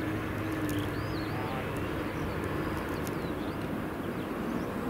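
Boeing 767 jet engines at idle while the airliner taxis: a steady low rumble with a steady hum. Small birds chirp now and then over it.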